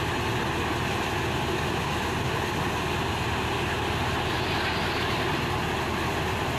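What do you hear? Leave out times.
Tractor-driven maize thresher running at working speed, the John Deere 5310's diesel engine under steady load mixed with the thresher's whirring drum and hiss of shelling corn.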